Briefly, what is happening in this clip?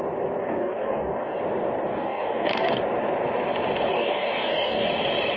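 Steady road and engine noise heard inside a moving car.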